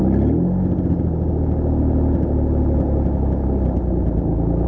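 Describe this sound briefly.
Car exhaust through a homemade compact muffler, still pretty loud: the engine idles steadily.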